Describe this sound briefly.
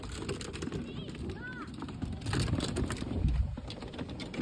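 Wind buffeting the microphone of a phone carried on a moving golf cart, a rough low rumble that swells and fades, with scattered knocks and rattles from the cart and from handling the phone.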